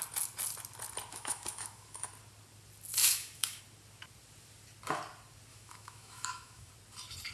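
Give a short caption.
Hands handling zippered plastic novelty pouches.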